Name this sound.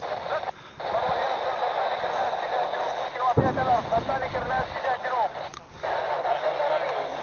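explosion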